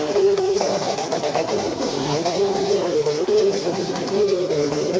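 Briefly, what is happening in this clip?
1978 Chevy K10 pickup's engine held at high revs during a burnout.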